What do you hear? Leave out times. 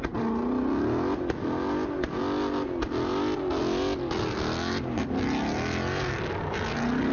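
A car's engine revving hard and falling again, over and over, as it spins its tyres through burnout donuts.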